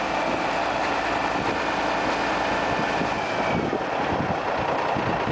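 Caterpillar 977K crawler loader's diesel engine running loudly, with a faint steady high whine that fades about three and a half seconds in, followed by irregular low knocks.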